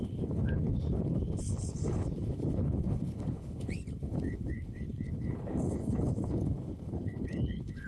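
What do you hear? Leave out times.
A large herd of Somali goats moving past at close range: a dense, continuous shuffle and patter of many hooves on dry ground and bodies pushing through dry scrub.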